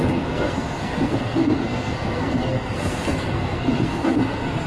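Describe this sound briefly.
Tobu 850 series electric train running, heard from inside the front car.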